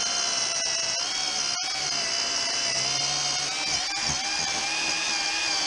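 Worx WG322 20V cordless electric chainsaw cutting through a log, its motor running under load with a steady high whine.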